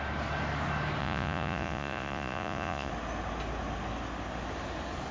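Steady rumble of a freight train's cars rolling away down the track, mixed with idling road traffic waiting at the crossing.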